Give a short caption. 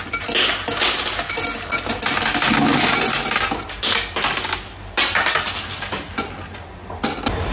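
Ice cubes clinking and knocking into a glass as they are popped out of a plastic ice tray, with scattered clicks and taps of the tray and glass on the counter.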